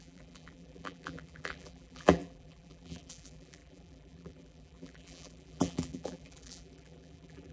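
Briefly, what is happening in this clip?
Paper sounds at a desk: a few sharp taps and clicks.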